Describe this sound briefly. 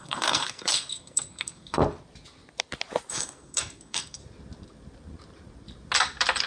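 Window blinds rattling and clinking in short, irregular bursts as a kitten tugs at the blind cord, with quiet gaps between the clatters.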